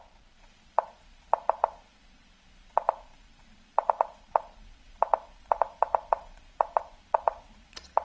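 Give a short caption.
Lichess online chess move sounds.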